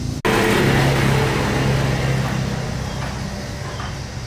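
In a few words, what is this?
rooster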